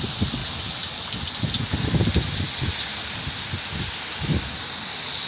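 Heavy tropical rain pouring down with a steady hiss, while strong wind gusts rumble irregularly across the microphone.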